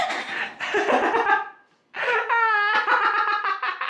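A woman laughing: breathless, gasping laughter for the first couple of seconds, then after a brief pause a long, high-pitched laugh.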